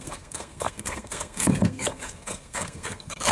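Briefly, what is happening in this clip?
Irregular knocks and wet squelches of raw pork intestine being kneaded and rubbed with salt by hand in a metal pot, to clean it.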